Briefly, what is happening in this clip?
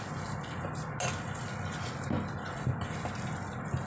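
Spatula stirring a wet ground-pork embutido mixture in a stainless steel bowl: wet squishing.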